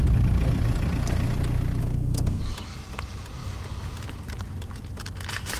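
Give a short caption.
Car pulling up.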